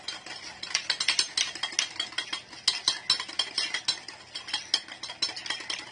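Hand wire whisk beating against the inside of a stainless steel bowl in rapid, even strokes of sharp metallic clicks, several a second, as instant coffee, sugar and hot water are whipped toward a creamy dalgona foam.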